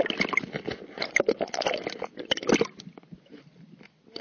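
Water bubbling and sloshing, heard through an underwater camera housing just below the surface. It is a dense crackle for about three seconds, then thins out.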